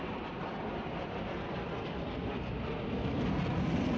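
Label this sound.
jet engine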